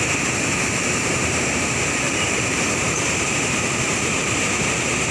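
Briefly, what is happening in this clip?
Water pouring out through sluice gates into a river, a loud, steady rush of whitewater.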